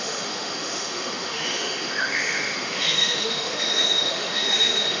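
Outdoor background of buzzing insects, with a thin, steady high-pitched drone that comes in a little past halfway and holds.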